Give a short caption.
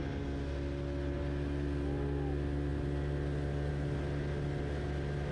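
Outboard motor on a small aluminium dinghy (tinny) running steadily at cruising speed under way, holding an even pitch throughout.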